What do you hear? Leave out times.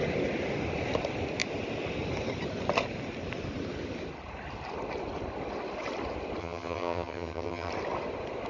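Shallow sea surf washing steadily around the feet, with waves breaking further out and a few sharp small clicks scattered through.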